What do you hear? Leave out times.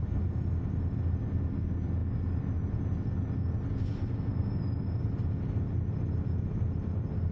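Inside a 2005 ElDorado EZ Rider II bus cruising at a steady speed: the Cummins ISB diesel engine runs evenly under steady road noise. A thin high whine wavers on top, with a few faint ticks and rattles.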